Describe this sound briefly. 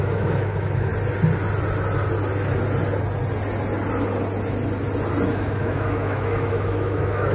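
A steady low electric hum with an even rushing hiss over it, unchanging throughout: the background noise of a washroom's machinery.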